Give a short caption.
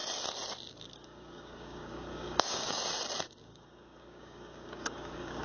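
Stick (arc) welder crackling and hissing as the rod strikes.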